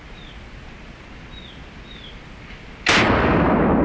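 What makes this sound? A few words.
rifle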